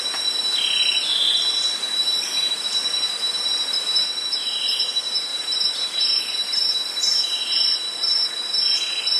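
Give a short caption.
Rainforest insects calling.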